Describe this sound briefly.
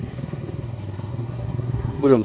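A small motorcycle engine running steadily at low revs, a low even hum, between bits of a man's talk.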